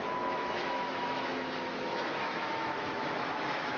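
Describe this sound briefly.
Jet noise from an Airbus A350-900's Rolls-Royce Trent XWB turbofans passing low overhead: loud and steady, with a whine that slowly falls in pitch.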